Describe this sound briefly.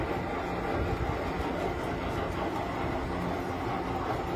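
Tinplate toy trains running on metal track: a steady mechanical running noise of motors and wheels, with a fine continuous clicking and rattle.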